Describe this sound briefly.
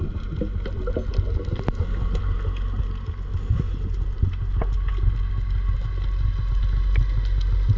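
Underwater sound picked up by a dive camera.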